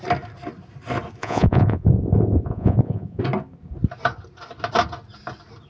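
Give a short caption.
A metal worm-gear hose clamp being tightened by hand around a plastic washing machine drain pipe: irregular small clicks, scrapes and rubbing.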